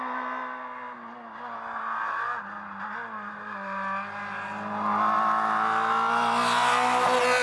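Citroën C2 rally car at full throttle on a tarmac stage. The engine note rises and falls with gear changes as the car approaches and passes close by, growing loud from about five seconds in, with a brief break in the sound during a shift near the end.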